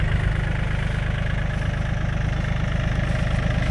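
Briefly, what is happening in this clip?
Yanmar F235 compact tractor's diesel engine running steadily at an even speed.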